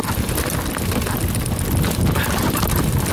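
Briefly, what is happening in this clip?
Bike rolling fast down a dirt trail: tyres on dirt with a constant clatter and rattle from the bike, under a rushing of wind on the handlebar-mounted camera.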